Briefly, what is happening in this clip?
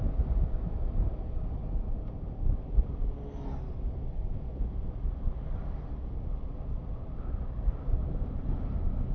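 Yamaha Tracer 9 GT's three-cylinder engine running at road speed, its pitch rising and falling slightly, under a steady low rumble of wind on the microphone.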